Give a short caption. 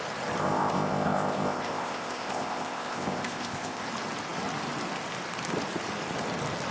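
Steady rain falling on a lake's surface.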